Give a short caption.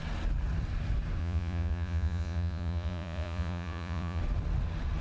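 Green Oliver tractor's engine running steadily under load as it pulls a plow through a field.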